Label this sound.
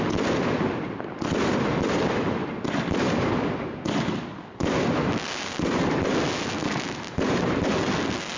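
firework cake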